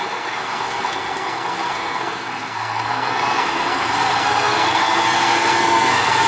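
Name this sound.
truck engine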